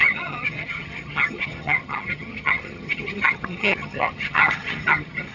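A dog barking and yipping repeatedly, short sharp high yelps about every half second, some with a wavering, whining pitch.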